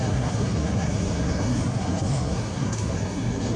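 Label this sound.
vehicle engine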